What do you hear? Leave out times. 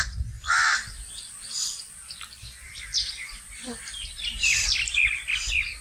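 House crow cawing.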